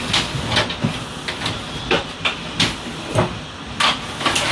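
Kitchen clatter: about ten light, sharp clicks and knocks at uneven spacing, roughly two a second.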